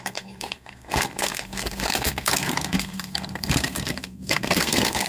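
Clear plastic bag crinkling as it is handled and moved about, with small toy figures inside: a long run of irregular crackles, busiest after about a second.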